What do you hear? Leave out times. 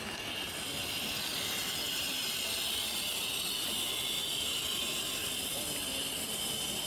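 HSP Flying Fish 1:10 electric RC drift car driving on asphalt.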